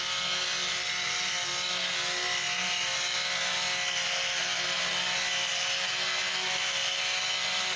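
Stick blender running on high, submerged in a batch of soap oils and lye, mixing the lye in for hot-process soap. The motor gives a steady whine and cuts out briefly about seven and a half seconds in.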